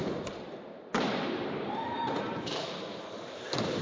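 Skateboard hitting the ground in three sharp thuds: one right at the start, the loudest a little over half a second in, and another near the end. Each trails off with a brief ring.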